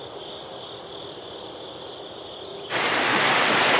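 Insects chirring in a faint, steady, slightly pulsing high drone. About two and a half seconds in it cuts suddenly to a much louder rushing of shallow stream water.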